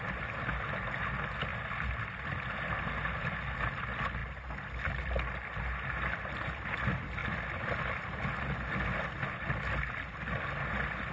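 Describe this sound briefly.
Water rushing and splashing along the hull of a Sunfish sailing dinghy moving under sail, with wind buffeting the deck-mounted camera's microphone.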